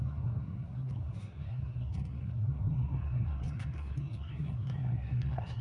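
A steady low hum, with a few faint clicks and taps from a small action camera being handled and turned in the hands.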